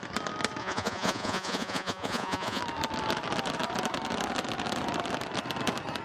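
Aerial fireworks display crackling: a dense, steady stream of small sharp pops and reports.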